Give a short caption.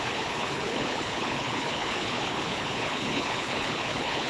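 Steady rain falling on trees and bushes, an even hiss.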